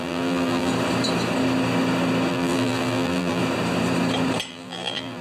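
A machine running with a steady hum and hiss. It cuts off with a sharp click about four and a half seconds in, and a few light metal clinks follow before it builds again near the end.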